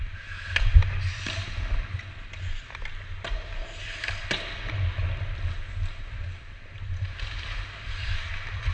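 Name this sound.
ice skates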